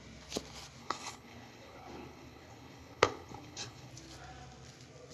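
A few short sharp knocks over a faint low hum, the loudest just past halfway.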